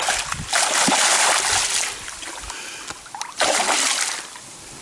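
A hooked muskie thrashing at the surface beside the boat, its splashing going on for the first two seconds and then easing off. About three and a half seconds in comes a second burst of heavy splashing, which the anglers take for a bigger fish striking at the hooked one.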